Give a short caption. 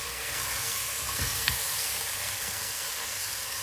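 Meat and onions frying in a pot, a steady sizzle.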